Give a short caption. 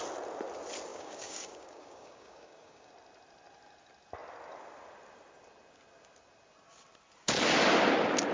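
Three gunshots from hunting guns in a forest.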